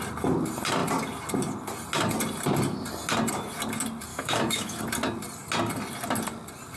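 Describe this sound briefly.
Coleman Model 220K gas lantern's pump plunger being worked in and out to pressurize the fuel tank.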